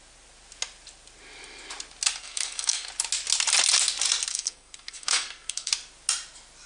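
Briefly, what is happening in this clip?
Clicks and rattles of a metal springform ring being opened and lifted off a cake, with baking paper rustling.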